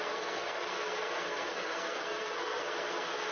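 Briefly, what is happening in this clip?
Vintage tractor engine running, heard from on the tractor close to its upright exhaust stack.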